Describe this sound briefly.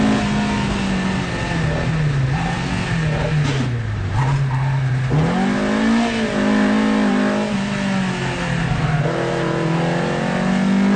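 Matra Jet 6's Renault Gordini 1296 cc four-cylinder engine at racing speed, heard from inside the cockpit.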